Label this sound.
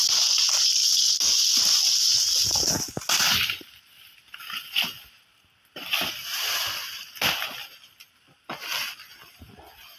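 palm fibre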